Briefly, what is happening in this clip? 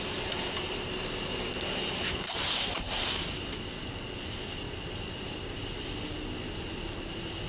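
Steady running noise inside a car, with a faint steady high whine. A few knocks and clicks come through.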